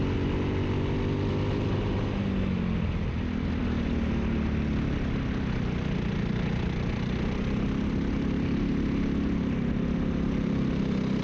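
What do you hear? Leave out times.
Briggs & Stratton LO206 single-cylinder four-stroke kart engine, heard onboard at racing speed. Its pitch climbs along the straights and drops sharply off the throttle into the corners, several times.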